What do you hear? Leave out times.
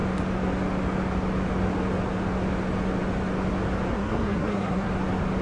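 A steady background hum with hiss, holding one constant low tone, with a few faint light clicks.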